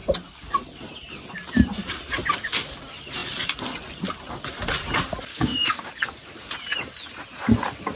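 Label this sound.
pig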